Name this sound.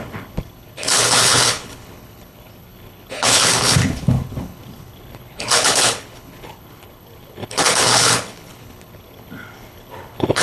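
welder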